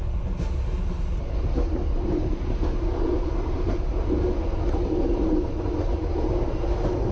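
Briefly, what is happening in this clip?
Passenger train running along the line, a loud steady rumble of wheels on rail heard from inside the carriage.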